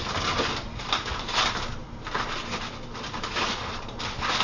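Aluminium foil crinkling and rustling in a run of short bursts as it is pulled open by hand.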